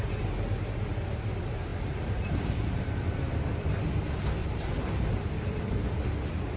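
Cabin noise of a Scania K230UB single-deck bus on the move: a steady low diesel engine and drivetrain rumble with tyre and heavy-rain noise over it. A short high beep sounds near the end.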